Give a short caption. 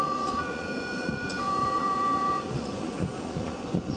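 Berlin S-Bahn class 480 electric train standing at the platform, its on-board equipment humming steadily.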